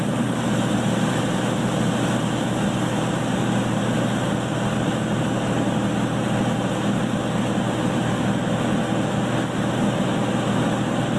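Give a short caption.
An airplane's engine and propeller running steadily at approach power, a constant drone heard from inside the cabin.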